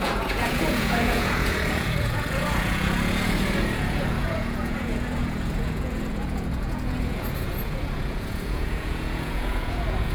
國定路, Yangpu District - Walking in the market
Walking in the market within, Binaural recording, Zoom H6+ Soundman OKM II
Shanghai, China, 22 November 2013